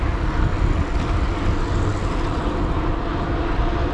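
Wind rushing over the microphone of a camera on a moving mountain bike, a steady low rumble.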